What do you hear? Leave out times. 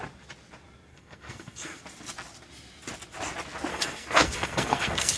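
Boxing sparring.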